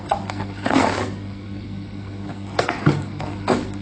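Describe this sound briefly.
Cardboard box torn open and plastic packets pulled out and handled.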